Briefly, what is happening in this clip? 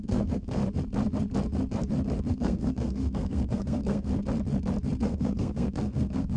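Fingers scratching, rubbing and gripping a microphone directly, fast and without a break: a loud, dense, rumbling friction noise heavy in the low end.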